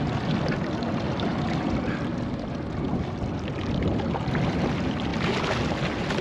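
Steady wind and water noise, then splashing that grows louder over the last two seconds or so as a hooked fall Chinook salmon thrashes at the surface beside the boat while it is netted.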